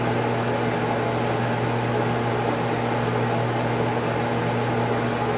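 Steady low hum with several fixed tones over an even hiss, from an unseen running appliance or fan.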